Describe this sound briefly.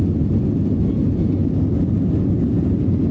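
Steady low rumble inside a jet airliner's cabin while the plane rolls along the airport pavement: engine and rolling noise.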